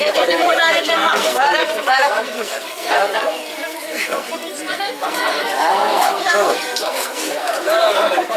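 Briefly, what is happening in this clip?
A group of children chattering, many voices talking at once and overlapping, with no single speaker standing out.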